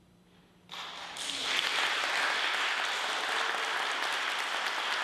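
The last held notes of a Steinway grand piano fade away, then audience applause breaks out about a second in and quickly swells to full, steady clapping.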